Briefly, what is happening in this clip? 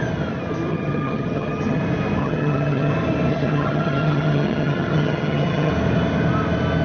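MAN Lion's City G CNG articulated bus accelerating, its MAN E2866 gas engine and Voith gearbox whine rising steadily in pitch.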